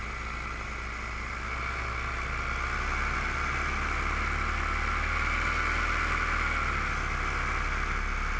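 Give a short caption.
Propeller and motor whine of a low-flying aircraft, heard from a camera mounted on it. The high whine is steady, with a lower pitched tone that shifts up and down a few times, over low wind rumble.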